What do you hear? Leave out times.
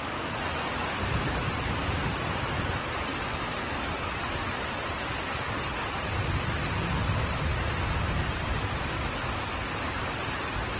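Steady rain falling, an even dense hiss throughout.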